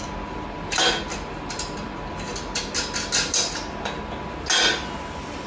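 Ratchet socket wrench with a 17mm socket clicking in short runs as nuts are tightened, with a few sharp metal clinks, the loudest near the end.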